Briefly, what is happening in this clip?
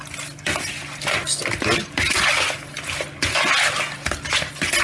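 Metal spoon scraping and clinking irregularly against a bowl while stirring and tossing seasoned chicken pieces to mix in browning.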